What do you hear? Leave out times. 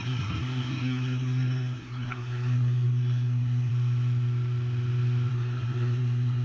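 Motor and propeller of an Apprentice S model airplane in steady cruising flight, heard from a camera on board.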